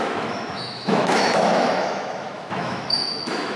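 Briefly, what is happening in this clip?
Softraquet rally.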